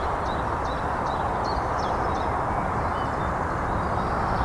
In den Klostergärten, Limburg an der Lahn, Deutschland - Fernes Rauschen A3 und ICE
In den Klostergärten, Sonntag. Im Hintegrund rauscht die A3 und donnert der ICE.